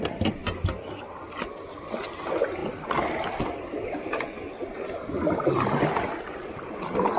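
A plastic sit-on-top kayak moving along a shallow river. Water swishes and splashes in swells every second or two, with a few sharp knocks near the start.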